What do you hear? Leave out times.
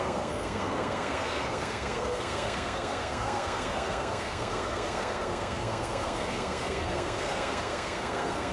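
A long train approaching and passing close by.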